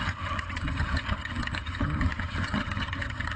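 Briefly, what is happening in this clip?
Wind buffeting a GoPro on a downhill mountain bike ridden at speed, with the rumble of knobby tyres over gravel and dirt and frequent knocks and rattles from the bike as it hits the rough trail.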